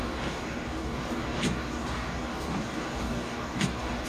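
Steady low rumble of outdoor background noise, with a single sharp click about one and a half seconds in and a short soft sound near the end.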